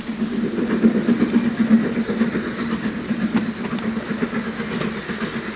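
Steam train working along the line: a steady low rumble with a rapid pulsing beat, starting suddenly.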